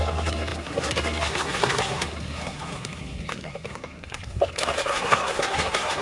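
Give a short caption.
Water splashing and sloshing in a metal basin as a hand scrubs a plastic toy crocodile in it.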